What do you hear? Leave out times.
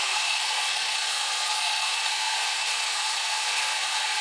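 KOR-IT K-806 electric core drill running on its stand as its core bit cuts into wet concrete.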